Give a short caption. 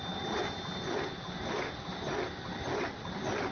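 GUR-iS PSR-900 polyethylene bag-making machine running.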